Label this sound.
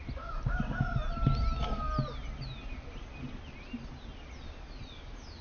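rooster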